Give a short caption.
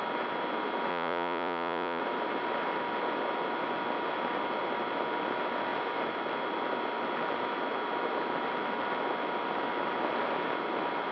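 Onboard audio of a radio-controlled model plane in flight: the electric motor whines steadily at a constant throttle over a rush of air.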